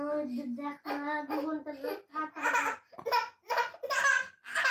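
Toddler's voice: a long drawn-out vocal sound for about the first two seconds, then short bursts of giggling laughter.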